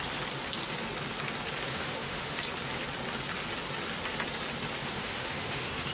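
Rain falling on garden plants: an even hiss with a few sharper single-drop ticks.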